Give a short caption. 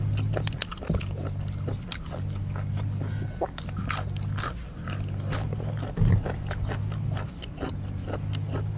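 Close-up chewing of mouthfuls of blanched beef shank, with many sharp crunching clicks.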